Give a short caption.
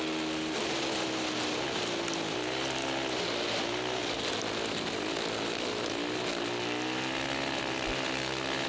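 Suzuki LTR 450 racing quad's single-cylinder four-stroke engine running hard at high revs, heard from on board, its pitch dipping and climbing again several times as the throttle is eased and reopened around the oval track, with a steady rushing hiss over it.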